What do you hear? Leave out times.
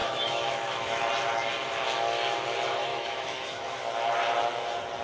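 Two Hangar 9 OV-10 Bronco models, each with a pair of 35cc two-stroke petrol engines, flying past together: a steady, many-toned engine drone with slight shifts in pitch.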